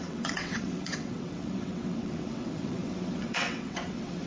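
A metal spoon clinking and scraping against a plastic tub and ceramic bowl several times as cream is spooned out, then one more clink about three and a half seconds in. A steady low hum runs underneath.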